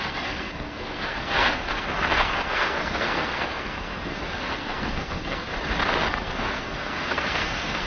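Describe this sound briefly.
Wind buffeting the microphone over the hiss and scrape of edges sliding on packed, icy snow.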